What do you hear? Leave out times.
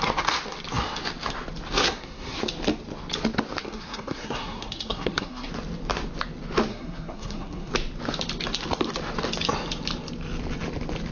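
Cardboard shipping box and packing tape being cut and torn open with a small knife: irregular crackling, scraping and tearing of cardboard, over a faint steady low hum.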